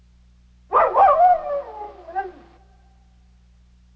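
A dog howling: one loud call starting about a second in, sliding down in pitch and fading out within about two seconds.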